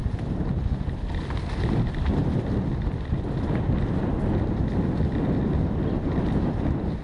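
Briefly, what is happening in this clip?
Wind buffeting the microphone of a bike-mounted camera as a mountain bike rides dirt singletrack, a loud, steady, low rumble that wavers throughout.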